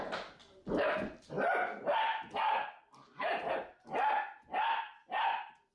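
A dog barking: a run of about nine short barks at an even pace, roughly two a second.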